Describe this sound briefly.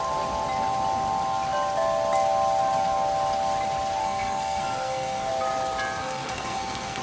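Metal tube wind chime ringing in storm wind.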